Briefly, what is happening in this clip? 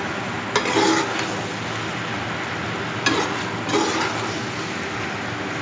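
Shell macaroni and vegetables sizzling in oil in an aluminium pot.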